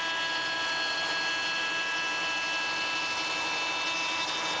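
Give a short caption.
5-axis CNC router's spindle running with its cutter carving a wooden workpiece: a steady whine over the rasp of the bit in the wood.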